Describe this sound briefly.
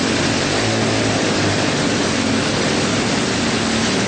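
Freshly restored Bajaj three-wheeler four-stroke single-cylinder engine starting on the bench.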